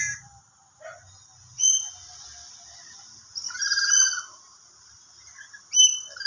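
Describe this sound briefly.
Black-capped lory calling.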